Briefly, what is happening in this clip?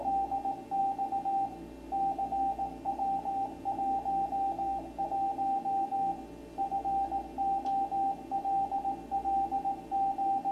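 Morse code (CW) from the ARRL station W1AW coming out of a shortwave receiver: a single high tone keyed on and off in quick dots and dashes, with short pauses between words, over a low steady hum and hiss from the receiver. It is sending the bulletin header 'DX CW11 follows'.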